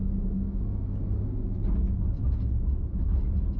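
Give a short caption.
Diesel engine and hydraulics of a John Deere log loader running steadily, heard from inside the cab while it works the grapple.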